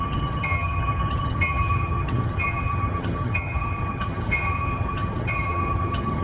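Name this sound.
train bell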